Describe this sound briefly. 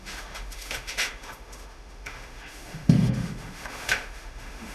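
Handling noises in a small tiled bathroom stall.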